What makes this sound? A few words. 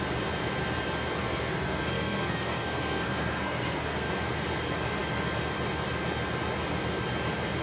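machine noise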